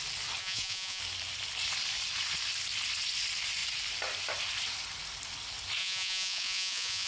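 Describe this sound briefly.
Lemongrass-marinated pork cutlets sizzling as they shallow-fry in hot oil in a metal pan, with light clicks of wooden chopsticks turning them.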